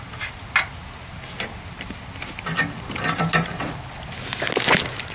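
Small clicks and taps of hands handling a meter's alligator test clip and leads on a microwave's high-voltage diode, with two sharp clicks close together about a second before the end.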